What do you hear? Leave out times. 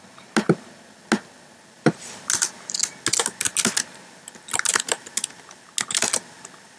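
Typing on a computer keyboard.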